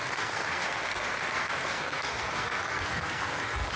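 Audience applauding: dense, steady clapping from a crowd.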